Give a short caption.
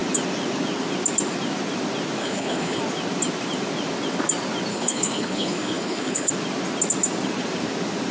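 Steady rush of flowing river water.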